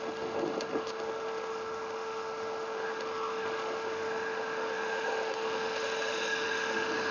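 Steady mechanical hum with one constant tone, like a motor running, and a few light clicks over it.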